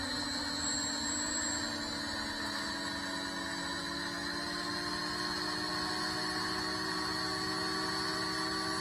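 GEPRC CineLog 35 cinewhoop's brushless motors spinning at idle while the drone sits armed on the floor, a steady whine with several even tones and a high-pitched edge, heard close up from the camera on the drone.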